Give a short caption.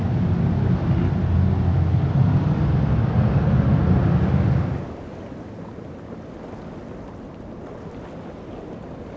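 Powerboat engines running loudly.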